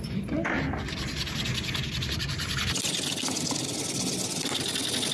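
Felt-tip markers scribbling across paper plates: a soft, scratchy rubbing, with a few light clicks in the second half.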